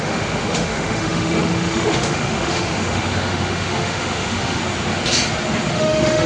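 Interior running noise of a Solaris Urbino 18 III articulated city bus: a steady rumble of the drivetrain with tyre noise on a wet road. Near the end a faint whine steps down in pitch.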